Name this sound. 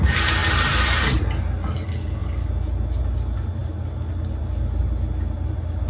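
razor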